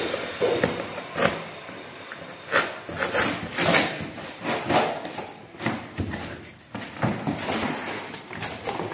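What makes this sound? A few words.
cardboard box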